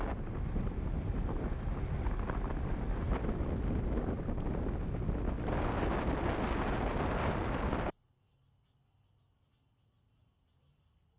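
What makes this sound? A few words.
wind noise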